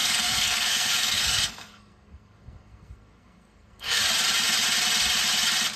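Polaris Scrambler 50 ATV's electric starter cranking the engine with the spark plug out, in two bursts: the first stops about one and a half seconds in, and a second of about two seconds starts near the middle. The engine is being turned over to clear excess oil, and the plug came out wet.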